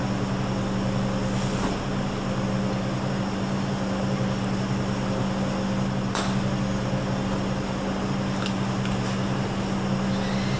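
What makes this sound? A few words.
machine hum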